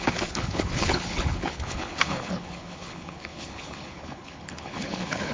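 Dobermann puppies scuffling and play-wrestling on a duvet: rustling fabric and the patter of paws, busiest in the first two seconds or so, with a sharp tick a little past two seconds, then quieter.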